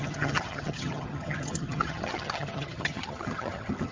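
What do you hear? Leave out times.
Water splashing and lapping around a sea canoe as it moves across the bay, a haze of small splashes and drips.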